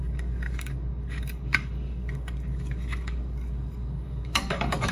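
Hard plastic clicks as the fold-out stabilizer legs on a propane stove's plastic tank base are swung open, with one sharp click about two seconds in and a louder clatter near the end.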